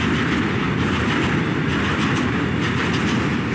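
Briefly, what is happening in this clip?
Bogie oil tank wagons of a freight train rolling past.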